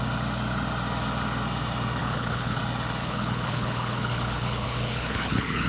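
John Deere utility tractor's diesel engine running steadily under load while it drives a PTO rotary cutter (brush hog) mowing tall grass.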